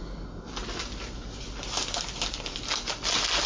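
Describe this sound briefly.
A sheet of old newspaper crinkling and rustling as it is unfolded by hand to unwrap a diecast toy car.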